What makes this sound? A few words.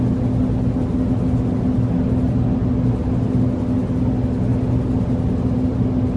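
strainer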